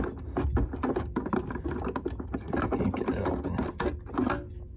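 Irregular small clicks and taps from a screwdriver and fingers working the screw and cover of the battery and fuse compartment on a Simpson 260 multimeter's black plastic case, with a louder knock at the start.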